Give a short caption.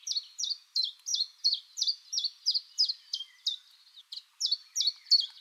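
Common chiffchaff singing.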